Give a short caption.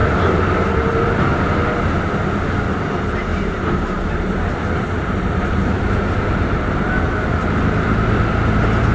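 Ikarus city bus under way, heard from inside: steady diesel engine and road rumble.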